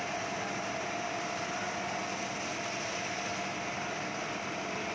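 A motor runs steadily, giving an even drone with a constant hum.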